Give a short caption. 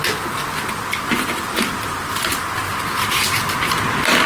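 Scattered light clicks and taps of hands working a new ignition coil against the flywheel on a Kohler Courage engine while setting the coil-to-magnet air gap.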